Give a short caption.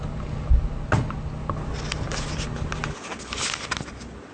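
Shuffling and light knocks of a dog and kitten shifting about in a padded dog bed inside a wire crate.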